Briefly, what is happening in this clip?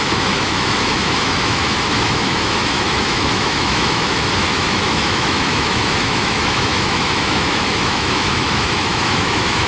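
Steady rush of a fast creek's white water, constant and even throughout.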